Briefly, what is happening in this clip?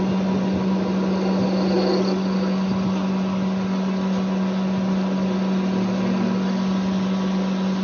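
Metal lathe running under cut, its motor giving a steady hum while the tool cuts the spinning steel workpiece.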